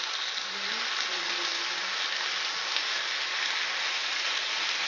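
A masala-coated vanjaram (seer fish) steak sizzling steadily on a hot ridged grill pan.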